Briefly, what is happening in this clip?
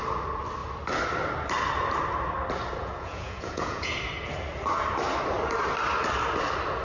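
Pickleball paddles striking a hard plastic ball in a doubles rally.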